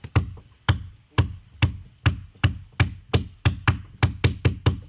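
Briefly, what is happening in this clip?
Hand hammering on the wooden planking of a sewn boat's hull, where the coir stitching runs.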